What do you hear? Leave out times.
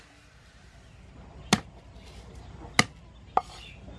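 Cleaver chopping garlic on a wooden cutting board. First come single, spaced knocks.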